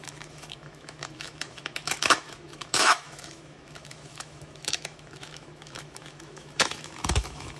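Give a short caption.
Plastic bag crinkling and rustling as it is handled, with several sharp clicks and snaps.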